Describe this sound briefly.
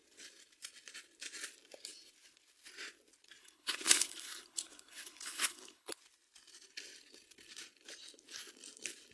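Dry, gritty sand-cement chunks crushed and crumbled by hand, a run of irregular crunching with grit falling, broken by several sharp cracks as pieces snap.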